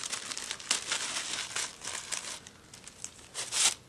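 Gift wrapping being pulled open by hand, crinkling and tearing in irregular crackles, with a louder rustle near the end.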